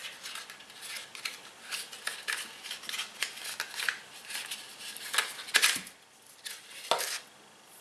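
Small clicks and rustles of an eyebrow pencil and its plastic packaging being handled, with a sharper pair of clicks about five and a half and six and a half seconds in.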